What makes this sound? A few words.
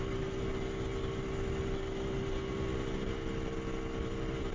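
motorcycle engine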